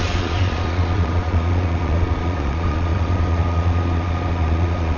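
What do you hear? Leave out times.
A train locomotive idling close by.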